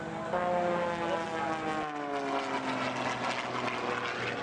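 Single-engine aerobatic propeller plane's engine and propeller, its pitch sliding steadily down over the first couple of seconds. The steady tone then gives way to a rougher rushing sound.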